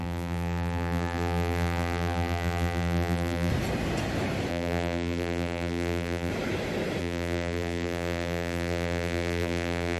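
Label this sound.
freight train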